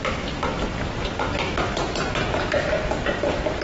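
Thick hydraulic oil glugging from a drum through a funnel into a mini excavator's hydraulic tank: irregular pops and gurgles as displaced air vents back out through the return filter, with a wavering bubbling tone from about halfway.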